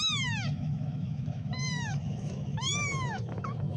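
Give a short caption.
Very young kittens mewing over and over.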